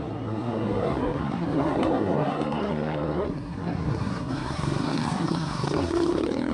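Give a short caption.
Dirt bike engine racing on a motocross track, revving up and falling back again and again as the rider accelerates and eases off for the turns, heard close from the rider's position with rough wind and track noise.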